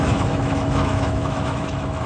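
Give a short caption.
A low rumble.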